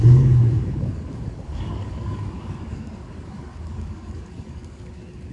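A car passing close by on a snow-covered road, loudest within the first second and then fading away.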